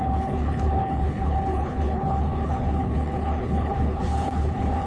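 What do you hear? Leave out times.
2005 New Flyer D40LF transit bus with its Cummins ISL 8.9 L turbocharged inline-six diesel and Voith DIWA automatic transmission, running steadily: a deep drone with a clear whine on top that slowly rises in pitch.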